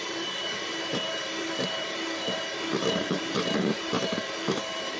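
Electric hand mixer running steadily, its beaters whipping an ice cream mixture in a plastic basin until it turns fluffy.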